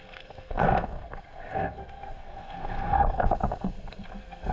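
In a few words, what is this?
speargun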